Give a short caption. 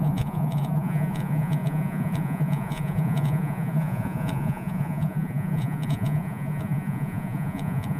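Steady rumble of road and wind noise picked up by a camera mounted on a moving bicycle's handlebars, with frequent small clicks and rattles, as the bike rides alongside slow-moving car traffic.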